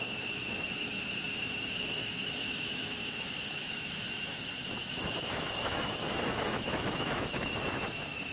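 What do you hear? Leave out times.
F-15 Eagle fighter's twin Pratt & Whitney F100 turbofans running at taxi power: a steady jet noise with a constant high-pitched whine.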